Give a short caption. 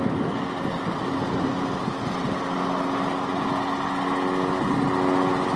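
A small engine running steadily, a continuous hum.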